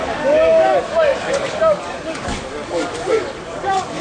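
Indistinct voices of several people talking and calling out, with a few sharp knocks among them.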